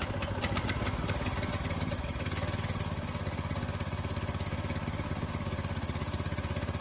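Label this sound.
chipper-shredder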